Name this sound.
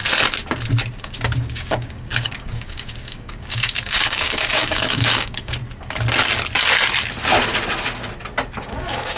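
card packs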